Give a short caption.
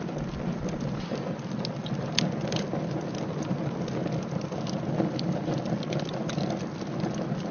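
Fireplace fire crackling and popping: many short, sharp pops at irregular intervals over a steady low rushing noise.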